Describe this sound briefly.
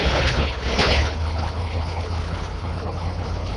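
Bulldozer's diesel engine running with a steady low hum.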